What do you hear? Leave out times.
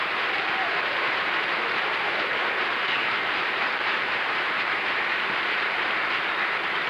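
Studio audience applauding steadily, a dense even clatter of many hands clapping.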